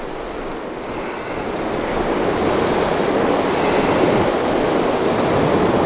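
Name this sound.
waves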